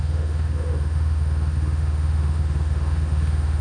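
Motorcycle engine running steadily while riding, a low, even rumble heard from the rider's seat.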